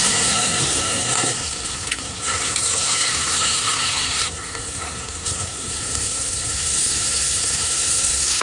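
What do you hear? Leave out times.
Sausage and eggs sizzling in a nonstick frying pan on a two-burner camp stove.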